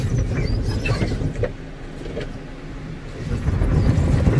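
Soft-cloth strips of an Autec automatic car wash scrubbing over the car's windows with water, heard from inside the car as a low rumble with a few soft knocks. It eases a little about two seconds in and swells again near the end.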